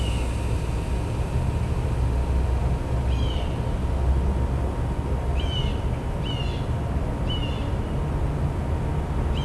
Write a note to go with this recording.
On World Listening Day 2018, Phonography Austin hosted a soundwalk along Shoal Creek, an urban waterway. I left my recorder, a Tascam DR-22 with a Rycote Windjammer, behind, hidden in a bush, about three feet off of the creekbed, in a location that has enough foliage to dampen some of the urban drone.